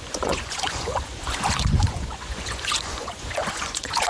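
Kayak paddle strokes: the blades dipping into the water with a few soft splashes and drips.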